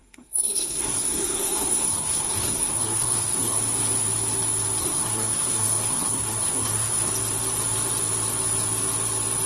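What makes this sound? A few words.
lathe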